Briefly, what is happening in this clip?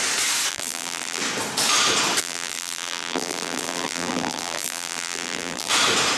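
Gossamer TE-700W tray erector running, its mechanism clattering with a dense, continuous stream of knocks, taps and air hiss as it folds corrugated cardboard into trays.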